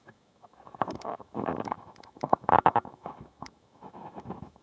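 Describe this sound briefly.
Irregular knocks, clicks and scraping rustles from a handheld camera being moved.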